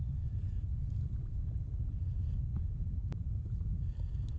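Wind buffeting the microphone: a steady low rumble, with a sharp click about three seconds in.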